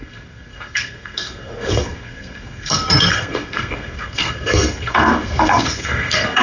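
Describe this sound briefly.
Close-up eating sounds: metal spoons clink and scrape against a pan and bowls, with chewing and lip-smacking of a chicken and radish-kimchi stir-fry.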